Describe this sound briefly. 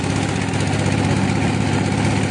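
Large band sawmill running steadily while its blade cuts lengthwise through a big log.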